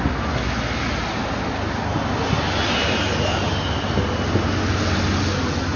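Steady outdoor background noise with a low rumble, like street traffic, and no distinct bangs.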